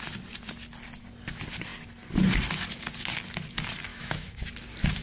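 A razor blade scraping and cutting the plastic strapping on a cardboard parcel, with crinkling and rustling as the box is handled. A heavier knock of the box about two seconds in, and smaller knocks near the end.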